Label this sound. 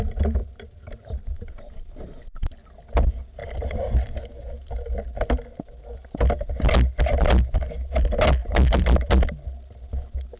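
underwater water noise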